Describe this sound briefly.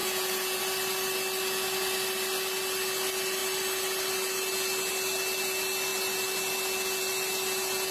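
Aerolase Nd:YAG laser console running during a treatment.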